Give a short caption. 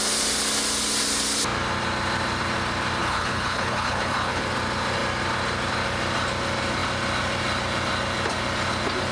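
Diesel engine-driven air compressor running steadily at constant speed.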